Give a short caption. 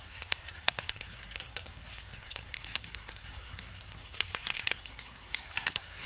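Several cats crunching dry kibble off a wooden board: a steady patter of irregular crunches and clicks, with a few louder bites.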